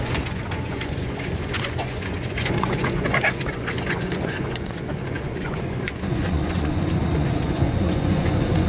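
Caged laying-hen house: a steady low machine hum with many sharp clicks and rattles of hens moving on the wire-mesh cage floors.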